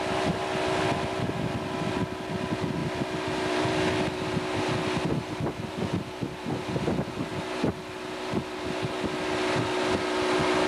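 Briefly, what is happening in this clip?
Motorboat engine running steadily at towing speed, its note holding nearly constant.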